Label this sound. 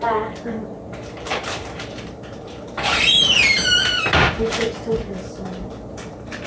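plastic bag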